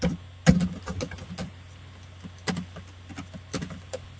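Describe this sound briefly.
Typing on a computer keyboard: irregular key clicks in short bursts with pauses between them.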